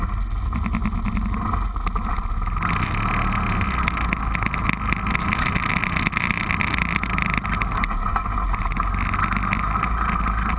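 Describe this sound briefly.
A four-wheeler's engine running steadily while the ATV is driven across rough grass, with wind buffeting the microphone.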